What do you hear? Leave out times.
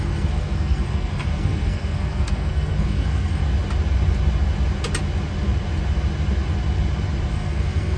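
Steady low rumble of a Boeing 737-800 on the ground, heard from inside the cockpit, with a few faint clicks.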